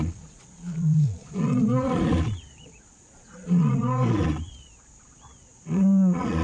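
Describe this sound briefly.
Male lion roaring.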